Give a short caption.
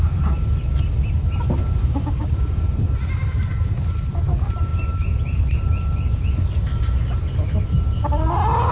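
A flock of hens clucking and calling while they feed, in three bouts of rising calls.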